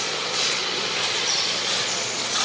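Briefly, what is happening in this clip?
Outdoor ambience.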